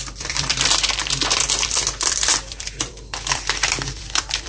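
Plastic instant-noodle packaging and seasoning sachets crinkling as they are handled, a run of irregular crackles.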